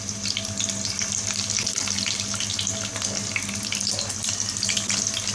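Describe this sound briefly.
Pastry-wrapped chicken macaroni rolls deep-frying in hot oil in a wok.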